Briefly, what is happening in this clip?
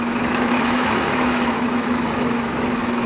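Scania N230UD double-decker bus's diesel engine heard from inside the passenger saloon while under way.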